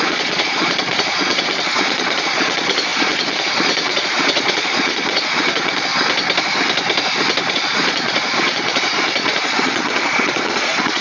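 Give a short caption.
A train's coaches rolling past at close range over a level crossing.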